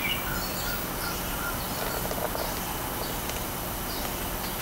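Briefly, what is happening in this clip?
Vintage SMC Laguna ceiling fan running with a soft steady hum, gradually getting quieter as the blades slow down. Small birds chirp now and then in the background.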